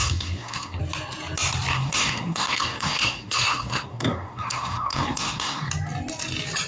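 A metal spoon repeatedly scraping and clinking against a small ceramic bowl as thick mayonnaise is scraped out of it. The sound is a string of sharp clicks and short scrapes.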